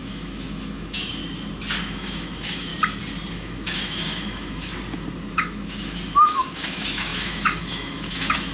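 Eastern rosella clambering on the wire bars of its cage: irregular scratchy rustles of claws on the metal, with a few short, faint chirps, the loudest about two-thirds of the way through.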